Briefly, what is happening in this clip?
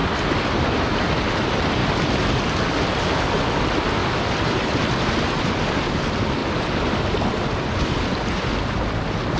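Whitewater rushing around a kayak as it runs a small rapid, with wind buffeting the microphone.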